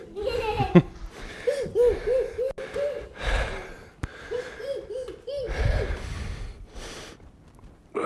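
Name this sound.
laughter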